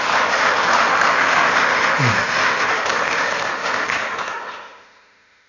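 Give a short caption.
A congregation applauding.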